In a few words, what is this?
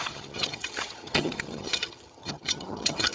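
digging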